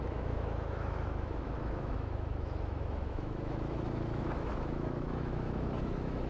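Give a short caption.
Motorcycle riding sound at road speed: the engine running under steady, loud wind and road noise, its note shifting now and then.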